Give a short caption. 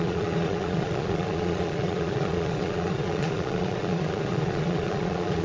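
Steady hum of a clean-room flow-hood blower fan, with a few light clicks and taps from a hard drive and tools being handled.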